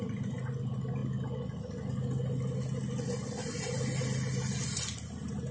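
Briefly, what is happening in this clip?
Sea water washing and sloshing among breakwater rocks over a steady low hum.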